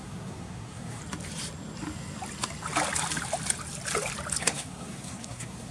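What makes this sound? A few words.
water splash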